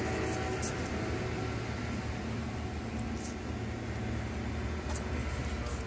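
A steady low mechanical hum, with a few faint ticks on top.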